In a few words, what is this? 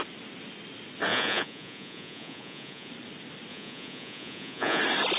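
barn owl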